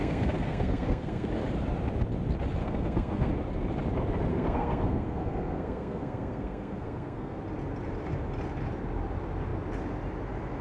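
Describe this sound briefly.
Wind buffeting the microphone of a camera mounted outside a moving Lincoln Mark VIII, with a steady rumble of road and tyre noise.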